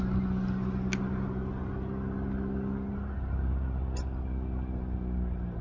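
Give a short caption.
A motor vehicle's engine running nearby.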